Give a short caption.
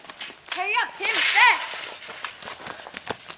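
Young people's voices, words indistinct, in several short stretches.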